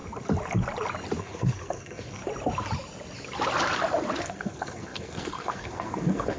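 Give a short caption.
Wooden paddles working a wooden dugout canoe: paddle strokes splashing in the water.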